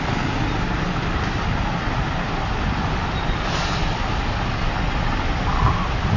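Street traffic: a steady rumble of road vehicles running and passing.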